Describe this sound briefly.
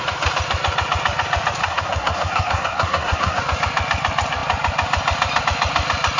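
Single-cylinder diesel engine of a two-wheel walking tractor chugging steadily under load as it works the field, a fast, even beat of exhaust pulses.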